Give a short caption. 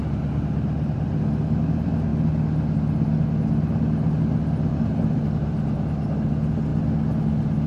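Truck engine running steadily, heard from inside the cab.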